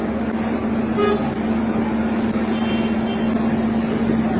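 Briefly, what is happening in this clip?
Traffic on a flooded street: vehicle engines running with a steady low hum under a haze of street noise, and a few faint, brief horn toots.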